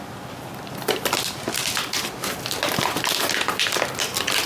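A metallic anti-static bag crinkling as the graphics card inside it is gripped and pulled out of its foam packing. It is a dense run of crackles that starts about a second in.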